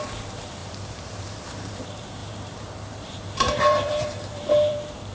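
A frying pan of sauerkraut and onion filling sizzles faintly and steadily. Metal clinks against the pan ring out briefly about three and a half seconds in, again about a second later, and loudest, as a quick series, near the end.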